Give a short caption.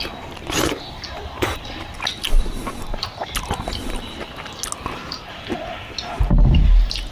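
A man eating rice and curry by hand: faint chewing with irregular soft clicks and wet mouth noises, mixed with his fingers working rice on a steel plate.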